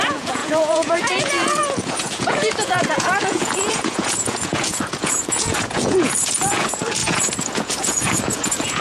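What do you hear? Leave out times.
A horse's hooves clip-clopping on a dirt trail in many irregular steps.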